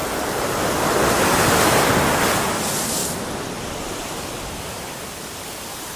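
Ocean surf: a wave breaking, swelling to its loudest about one and a half seconds in and then washing out and slowly fading.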